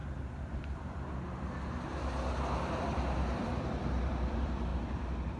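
Steady low engine hum with a rushing swell that builds and fades in the middle, like a vehicle running close by.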